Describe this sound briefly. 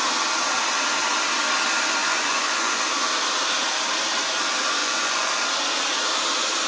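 Small handheld hair dryer running steadily, a constant rush of air with a steady motor hum, blowing over a wet dog's coat.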